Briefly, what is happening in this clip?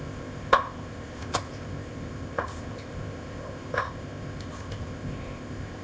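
Kitchen knife tapping and cutting on a wooden cutting board as garlic cloves are trimmed and sliced.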